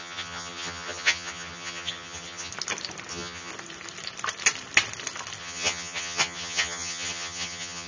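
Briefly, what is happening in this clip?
An egg frying in hot oil in a shallow pan: a steady sizzle with sharp pops and crackles scattered through it.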